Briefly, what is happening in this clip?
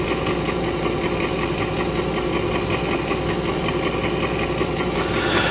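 A 1951 RCA Victor 45-EY-4 record changer running: a steady AC motor hum with a rapid, even chatter from the turntable and changer mechanism.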